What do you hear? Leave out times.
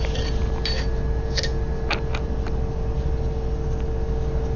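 A few light, scattered clicks and taps from kitchen utensils and containers being handled, heard over a steady low hum and a faint steady tone.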